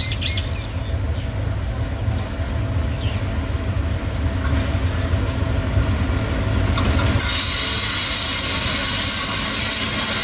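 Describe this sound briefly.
WDM-3A ALCO diesel locomotive hauling an express train, approaching with a low engine rumble that grows slowly louder.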